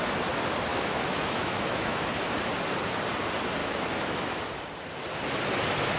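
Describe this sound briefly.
Mountain stream rushing over rocks below a waterfall.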